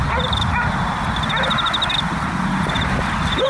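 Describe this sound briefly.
A flock of sheep bleating, many short calls overlapping, with a high pulsing trill coming and going behind them.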